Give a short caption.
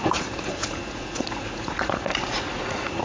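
Close-up mouth sounds of two people eating fufu, peanut spinach soup and chicken by hand: wet chewing, lip smacks and short clicks, scattered and irregular.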